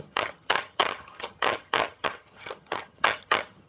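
A tarot deck being shuffled by hand: a quick, even run of soft card slaps, about four a second.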